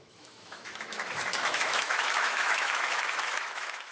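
Conference audience applauding: the clapping starts about a second in, builds quickly, then holds steady.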